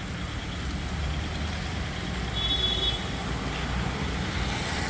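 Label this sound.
traffic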